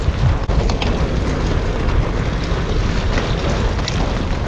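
Wind rumbling steadily on the camera microphone while a Brompton folding bike is ridden along a wet towpath, with a few light ticks scattered through it.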